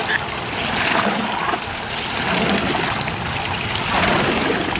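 Steady rushing noise of open sea water with light chop, no distinct events, growing fainter near the end.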